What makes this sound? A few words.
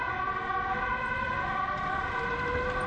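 siren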